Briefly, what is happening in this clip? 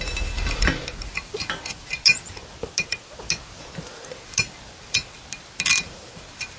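Irregular light metallic clicks and clinks of a hand tool knocking against a steel ATV wheel rim while the old rubber valve stem is worked out of it.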